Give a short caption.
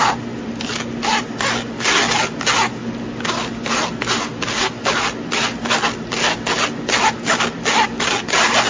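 A utensil scraping and rubbing against a fine metal mesh sieve, working egg and coconut-milk custard mixture through into a glass bowl.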